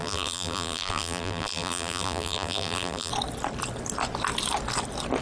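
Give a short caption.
Close-miked eating sounds: chewing and biting seafood (mussels and squid).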